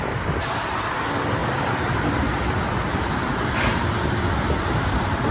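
Road traffic going by on a multi-lane city street: a steady wash of tyre and engine noise with a low rumble.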